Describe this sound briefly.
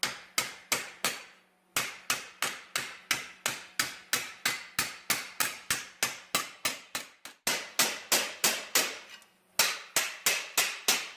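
Hammer beating the edge of a sheet-steel patch panel over a curved form to roll it.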